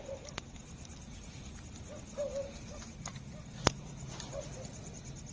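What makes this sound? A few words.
knock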